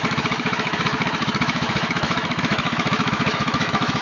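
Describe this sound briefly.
Homemade circular saw bench running its large blade through a mahogany log, ripping it lengthwise into rafter timber. It sounds loud and continuous, and the tone shifts a few times as cuts start and finish.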